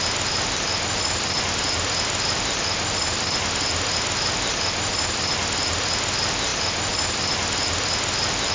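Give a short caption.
Crickets trilling steadily: one continuous high-pitched, finely pulsing chirr with no break.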